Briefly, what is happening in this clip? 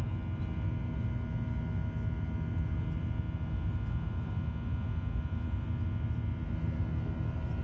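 Boeing 737 jet engines at takeoff power, heard from inside the cabin over the wing: a loud, steady rumble with several steady whining tones above it as the jet lifts off and climbs.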